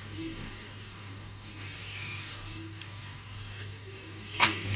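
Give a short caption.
Insects chirping steadily with a fast pulsing trill over a low steady hum.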